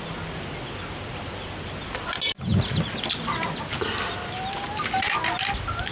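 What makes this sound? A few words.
chicken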